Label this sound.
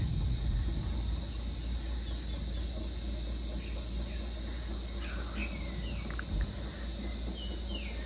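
thunder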